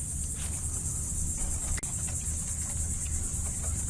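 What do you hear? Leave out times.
Insects droning steadily at a high pitch, with a low steady rumble underneath and a few faint clicks.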